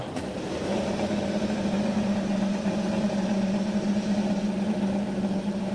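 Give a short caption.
Aprilia MotoGP race bike's V4 engine running on its stands.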